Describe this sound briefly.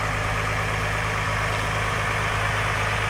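Peterbilt 337's PACCAR PX-8 8.3-litre diesel idling steadily, its level dipping for a while and coming back.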